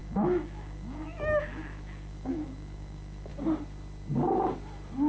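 A run of short, whining, cat-like cries, about one a second, some rising and some falling in pitch, the loudest about four seconds in.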